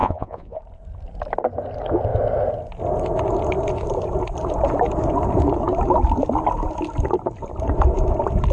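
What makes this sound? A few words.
underwater water noise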